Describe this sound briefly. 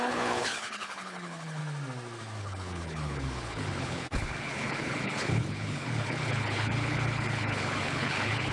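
A VW Golf R MK7's turbocharged 2.0-litre four-cylinder engine, with a hybrid turbo, catless downpipe and resonator delete, being run through repeated revving pulls on a hub dyno.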